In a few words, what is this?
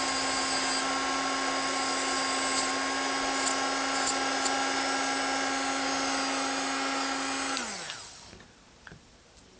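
rotary tool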